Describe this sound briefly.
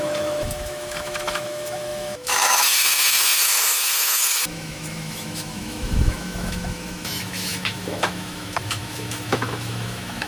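Small wooden parts and tools being handled on a workbench: light rubbing, taps and clicks.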